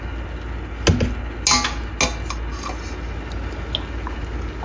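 A few sharp clicks and knocks of a stainless-steel pot and utensils being handled: three close together between one and two seconds in, the middle one loudest, then a few faint ticks.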